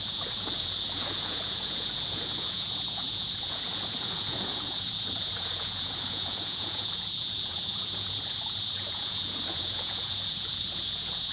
Soundscapes > Nature
Mississippi Missouri RiverConfluence
09/02/2025 ~ 3:00pm Sitting at the confluence point of the Mississippi and Missouri River Rolling with the Zoom f8n Pro and Audio Technica BP4025
mississippiriver, fieldrecording, bp4025, confluence, missouririver